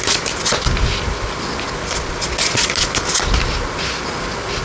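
A tarot card deck being handled and cards laid down on a table: two quick clusters of crisp card snaps and slaps, one at the start and one about three seconds in.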